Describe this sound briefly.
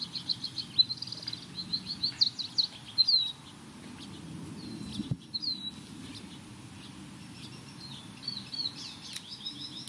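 Small songbird singing.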